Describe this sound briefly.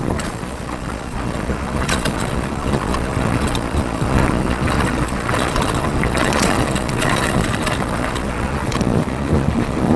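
Mountain bike riding fast down a dirt trail: a steady rumble of tyres on packed earth mixed with wind on the microphone, broken by several sharp rattles and knocks as the bike hits bumps.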